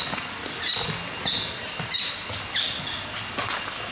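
A forest bird repeating a short high call five times, about two-thirds of a second apart, then a few sharp steps on the leaf-covered trail near the end.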